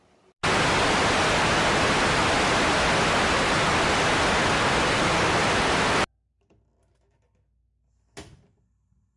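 Loud television static hiss that starts about half a second in and cuts off suddenly about five and a half seconds in, followed by near quiet and one brief burst of noise a couple of seconds later.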